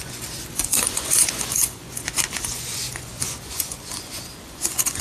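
Light metallic clicks and taps of a metal clasp purse frame and its swinging handle being handled and opened, a cluster about half a second in and a few more near the end.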